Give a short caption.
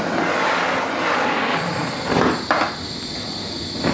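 Handheld butane blowtorch burning with a steady rushing hiss as its flame heats the outside of a metal springform cake tin, with a few light knocks along the way.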